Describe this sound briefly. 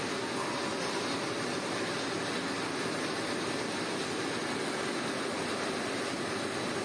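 Tape plant production line running: a steady, loud machinery drone from its rollers and drives, unchanging, with no separate knocks or starts.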